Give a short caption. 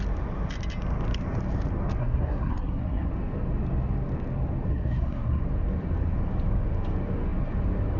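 In-cabin sound of a 2015 Honda Mobilio RS at high speed: a steady rumble of road and wind noise with the engine running hard.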